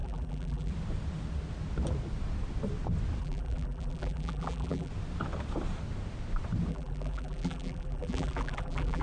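Steady low rumble aboard a small motorboat at sea, with scattered light knocks and clicks as fishing gear is handled on deck; the loudest knock comes about two and a half seconds in.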